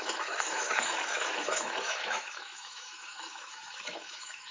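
Spice paste sizzling and bubbling in hot oil in a metal kadai as a masala is fried down, stirred with a slotted steel spatula that gives a few light scrapes against the pan. The sizzle eases a little about halfway through.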